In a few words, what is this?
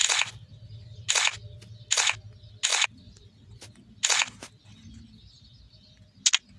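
snaps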